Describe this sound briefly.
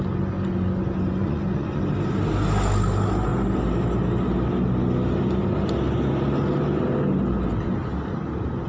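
Road vehicle driving in traffic behind a bus: a steady engine hum whose pitch shifts slightly with speed, over continuous road and tyre noise.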